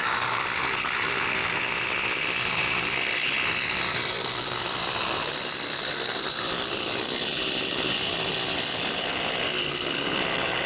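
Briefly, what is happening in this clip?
Scroll saw running, its Pegas #4 spiral blade cutting through baltic birch plywood.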